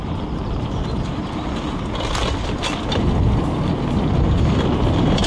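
Wind buffeting an action camera's microphone while a bicycle is ridden fast over a dirt path, a low rumble that grows louder as speed picks up, with a few sharp clicks and rattles from the bike over bumps.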